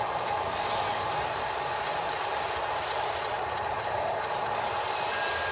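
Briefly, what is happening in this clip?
Electric motors of a radio-controlled model excavator whining steadily as its arm digs.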